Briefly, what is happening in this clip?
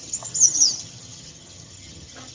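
Blue-and-gold macaw flapping its wings while perched.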